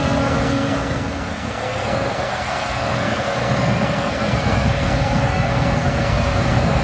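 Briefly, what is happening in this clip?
Case IH 2388 combine running steadily while harvesting corn: engine hum with the threshing and corn-head machinery.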